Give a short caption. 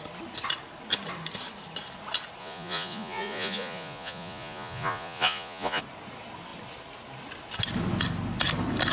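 A hand hoe chopping into dry garden soil in scattered sharp strikes.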